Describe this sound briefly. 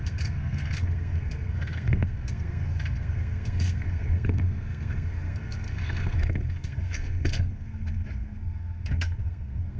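Fiat 180-90 tractor's six-cylinder diesel engine running steadily under load while pulling a plough through the soil.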